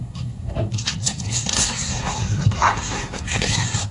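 A picture-book page being turned: faint paper rustling and a few soft taps as fingers lift the page over and smooth it flat.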